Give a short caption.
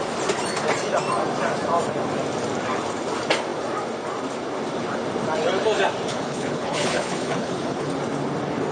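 Inside a King Long KLQ6116G city bus under way: steady engine and road noise with frequent rattles and knocks from the body and fittings.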